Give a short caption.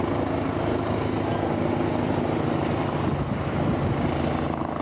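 Helicopter in flight on its approach to land, its rotor and turbine running steadily as it draws nearer.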